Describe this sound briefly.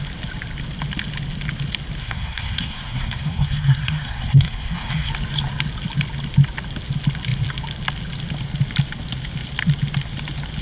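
Underwater recording.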